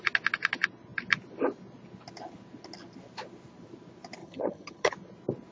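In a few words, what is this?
computer keyboard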